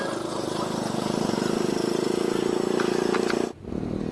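A small motorcycle engine idling steadily with a fast, even pulse, stopping abruptly near the end.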